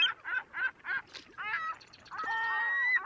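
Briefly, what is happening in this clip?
A flock of birds calling.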